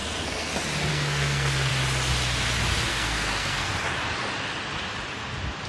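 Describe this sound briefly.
Heavy rain falling steadily on pavement and a wet road.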